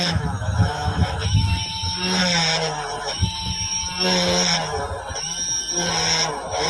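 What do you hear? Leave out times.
Small DC toy motor running with a pen fixed on its shaft.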